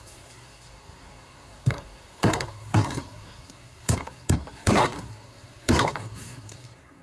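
Cleaver striking a catfish on a thick wooden chopping block: about seven sharp chopping thuds at uneven intervals, starting about one and a half seconds in.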